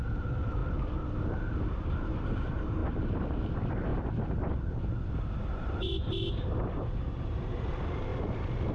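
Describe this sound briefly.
Motorcycle riding at speed: steady loud engine and rushing wind and road noise.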